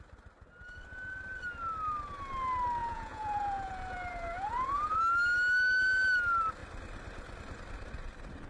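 Police car siren giving one wail to pull a vehicle over: the tone falls slowly for about three seconds, sweeps quickly back up, holds briefly and then stops. Underneath is the steady low rumble of the motorcycle under way.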